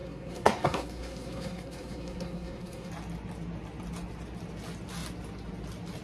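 Packaging rustling and crinkling as a mystery-mini figure box is opened by hand, with one sharp knock about half a second in, over a low steady hum.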